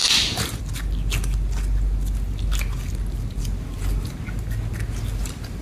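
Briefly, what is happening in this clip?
Clear pink glitter slime being stretched, folded and pressed by hand: sticky crackling and popping clicks.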